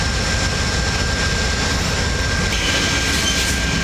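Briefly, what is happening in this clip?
Amtrak GE P42DC diesel-electric locomotive standing with its engine idling: a steady low drone with a constant high whine over it.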